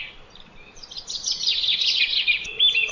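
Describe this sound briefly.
Birds chirping and singing in quick trilled phrases, one after another with hardly a pause.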